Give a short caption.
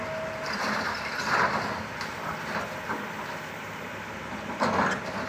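Kobelco SK200 hydraulic excavator running steadily while it breaks down a house's masonry walls, with repeated sudden crashes and clatter of falling wall and rubble over the engine noise.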